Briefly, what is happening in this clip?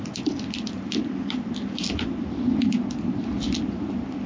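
Young sparrows pecking and cracking seed close to the microphone: irregular sharp clicks and crunches over a low steady hum.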